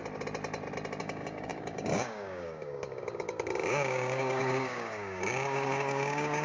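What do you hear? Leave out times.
Small two-stroke kids' dirt bike engine running, its throttle blipped in quick sharp revs that each fall away.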